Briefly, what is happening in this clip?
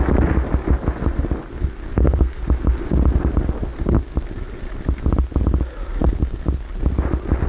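Bicycle jolting over stone setts.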